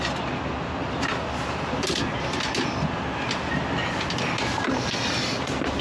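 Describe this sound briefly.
Irregular metal clinks, knocks and rattles from hand tools, bolts and the seat being worked into place in a truck cab. They come in several short bursts with pauses between.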